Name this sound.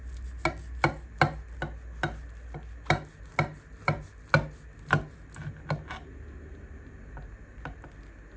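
knife cutting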